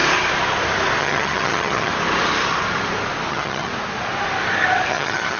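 Steady street traffic noise: a continuous wash of passing motor vehicles.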